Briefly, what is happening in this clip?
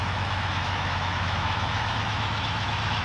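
A steady low engine hum, running evenly without change.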